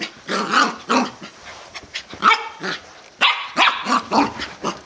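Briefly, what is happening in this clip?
Corgi puppy barking.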